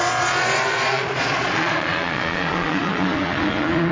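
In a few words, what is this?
race car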